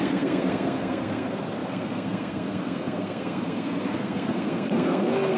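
Sprintcar V8 engines running at low revs in the background, a steady drone, with a faint rise and fall in pitch near the end.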